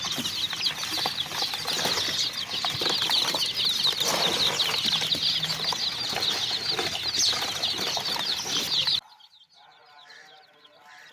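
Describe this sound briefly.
A box full of baby chicks peeping: a dense, continuous chorus of short high cheeps, mixed with scattered rustles and knocks.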